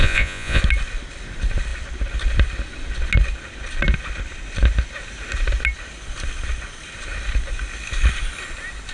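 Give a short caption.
Skis hissing and scraping over hard-packed groomed snow, with wind rumbling on the body-mounted camera's microphone during a downhill run.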